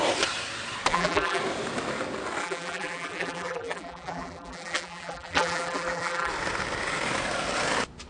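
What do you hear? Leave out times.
Skateboard wheels rolling on concrete, broken by several sharp wooden clacks of tail pops and landings.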